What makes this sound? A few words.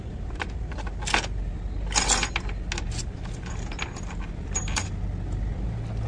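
dishes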